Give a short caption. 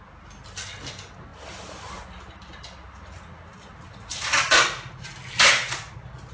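Packing tape being pulled off its roll in about five loud strips.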